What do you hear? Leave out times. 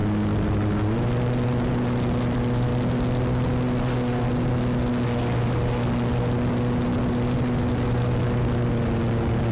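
Electric motor and propeller of a GWS Focke-Wulf 190 radio-controlled foam model plane in flight, a steady pitched drone over rushing noise.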